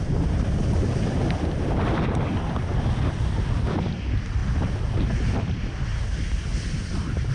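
Wind buffeting the microphone of a helmet camera during a downhill run, mixed with the scraping of the rider sliding over slushy, icy snow.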